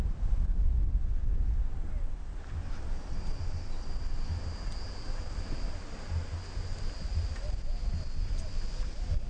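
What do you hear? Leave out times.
Wind buffeting the microphone: a loud, uneven low rumble that rises and falls with the gusts.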